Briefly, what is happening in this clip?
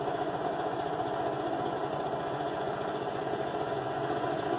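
Ryobi BP42 backpack blower's 42cc two-stroke engine running steadily at low speed.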